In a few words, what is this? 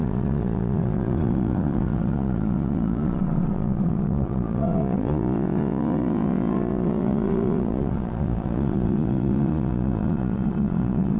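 car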